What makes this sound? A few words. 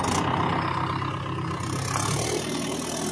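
tractor engine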